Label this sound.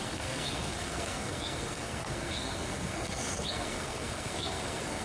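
bird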